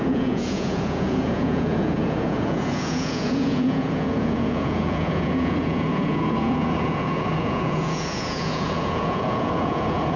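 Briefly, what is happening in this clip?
Delhi Metro electric train pulling out of an underground station.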